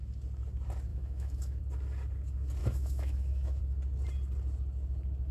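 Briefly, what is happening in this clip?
SCT diesel-electric freight locomotives running under load as the intermodal train pulls away, a deep steady rumble.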